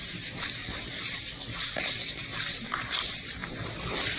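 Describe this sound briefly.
Steady hiss of an old lecture-hall recording, with a few soft clicks and knocks scattered through it.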